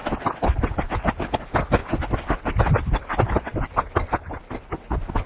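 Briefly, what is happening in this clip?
Trail runners' footsteps on a dry, rocky dirt trail.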